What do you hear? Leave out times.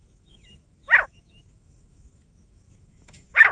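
An animal's short, loud calls.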